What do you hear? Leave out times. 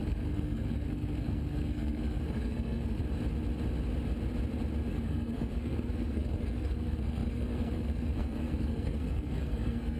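Onboard sound of a Porsche 917K's air-cooled flat-12 racing engine running at a steady pitch.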